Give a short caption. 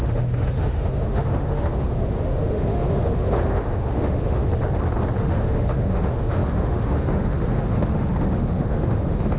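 Wind buffeting the microphone of a camera on a moving motorcycle, over the motorcycle's engine running at a steady cruise. The noise stays loud and even throughout.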